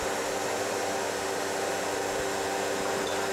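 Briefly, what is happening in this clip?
Vacuum pump of a CNC router's vacuum table running steadily, pulling suction through one zone of the table: an even airy rush with a constant hum.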